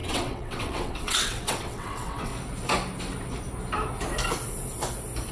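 A few soft knocks and rustles of a person shifting their hands and knees on a foam exercise mat, the sharpest about one and a half seconds in and another near the middle, over a faint low room hum.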